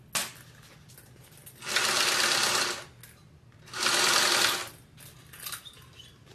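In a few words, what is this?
sewing machine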